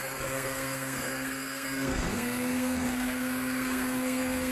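Black & Decker GrassHog 800 W corded electric string trimmer running at full speed, cutting overgrown grass. Its steady motor whine drops a little in pitch about two seconds in and stays lower.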